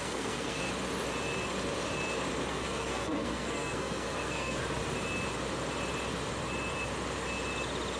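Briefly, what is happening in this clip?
Heavy logging trucks' diesel engines running steadily as loaded trucks pull away.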